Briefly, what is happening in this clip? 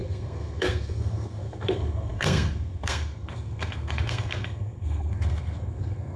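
Hard plastic parts of an Electrolux bagless canister vacuum cleaner clicking and knocking as the dust container and its HEPA filter are handled and fitted back into the body. Irregular sharp clicks.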